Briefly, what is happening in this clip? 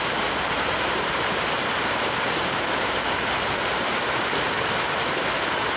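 Steady rushing splash of a pond fountain's water jet falling back onto the water.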